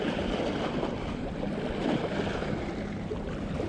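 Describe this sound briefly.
Small waves washing and splashing against shoreline rocks, with a few short knocks and a faint steady low hum underneath.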